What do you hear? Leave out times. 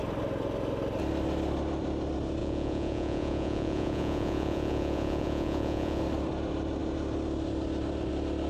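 Minibike engine running under throttle while riding.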